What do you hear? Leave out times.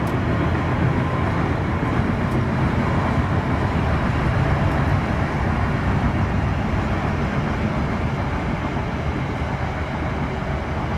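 Diesel locomotive hauling a passenger train past, its engine running low under the steady noise of the wheels on the rails, with a faint high whine that comes and goes.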